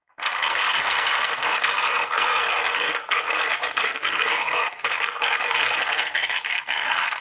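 Panasonic blender running with water in its glass jar: a loud, irregular clattering grind. This is the abnormally loud running it was brought in to be repaired for. It starts about half a second in and stops near the end.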